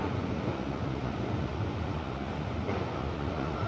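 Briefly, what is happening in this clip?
Passenger train running slowly alongside a station platform, heard from the carriage.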